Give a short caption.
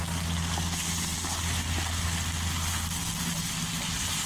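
Fried potatoes with bacon and eggs sizzling in a pan on a Cadac gas grill, with a wooden spatula scraping and stirring in small clicks.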